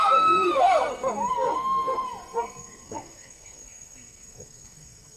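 A group of chimpanzees pant-hooting, several loud voices overlapping in rising and falling calls that die away about two and a half seconds in.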